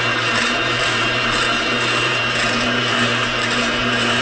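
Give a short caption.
Kuvings commercial cold-press slow juicer running steadily, its auger turning slowly as it grinds and squeezes kale, carrots and apple, with a steady motor hum and a high whine.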